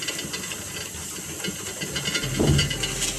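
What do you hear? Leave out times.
White chocolate scraped across a metal box grater.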